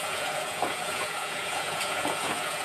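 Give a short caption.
Green peas and whole spices frying in hot oil in a pot, stirred with a wooden spatula: a steady sizzling hiss with the odd knock of the spatula against the pot.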